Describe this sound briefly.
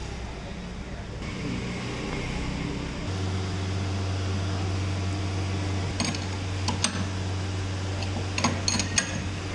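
Machine motor humming steadily.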